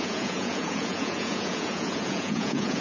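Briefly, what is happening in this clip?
Steady, even hiss of outdoor background noise.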